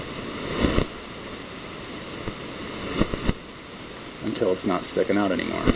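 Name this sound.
knocks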